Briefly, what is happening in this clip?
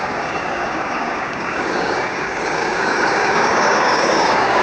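1/5-scale Losi DBXL-E electric RC buggies racing on a dirt track. The motor whine and tyre noise on the dirt swell and fade each time the cars pass, with the whine rising and falling in pitch as they speed up and slow.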